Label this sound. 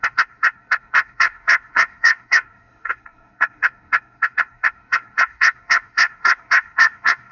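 turkey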